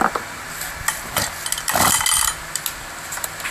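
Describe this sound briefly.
Mitsubishi TL260 brush cutter's small two-stroke engine.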